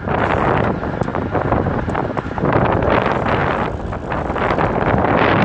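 Wind buffeting the microphone of a camera carried on a moving bicycle: a loud rushing noise that swells and dips every second or so.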